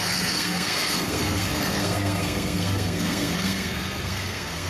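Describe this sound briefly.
Yak-110 aerobatic aircraft under power for takeoff: its twin radial piston engines and central turbojet running at high power.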